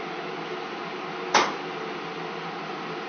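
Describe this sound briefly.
Steady whirring hum of a kitchen appliance fan, even throughout.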